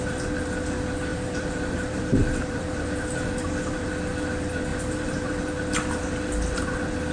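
A sip of beer from a glass, then a few faint small ticks, over a steady electrical hum and hiss.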